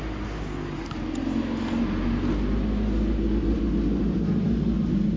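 Motorbike engine running close by, growing louder about one and a half seconds in.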